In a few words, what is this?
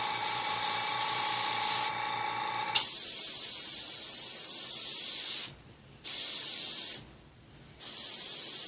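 airbrush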